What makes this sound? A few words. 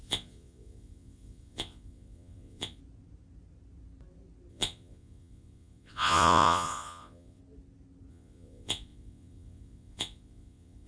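Lego bricks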